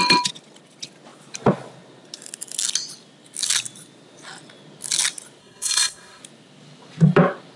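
A glass bowl clinks, ringing briefly, as fresh shredded coconut is tipped into a ceramic bowl. Kitchen scissors then snip a pandan leaf in a series of short, crisp cuts, and there is a low knock near the end.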